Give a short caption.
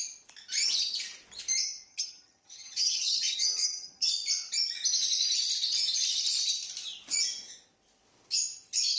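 A group of lovebirds chattering and squawking.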